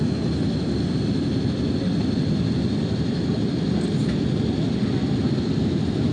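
Steady low cabin noise of an Airbus A330-900neo in flight on descent, heard from inside the cabin: engine and airflow noise from its Rolls-Royce Trent 7000 turbofans, with a faint high whine above it.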